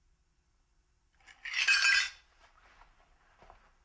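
A short burst of metallic clinking and jingling about one and a half seconds in, lasting under a second, followed by faint rustling.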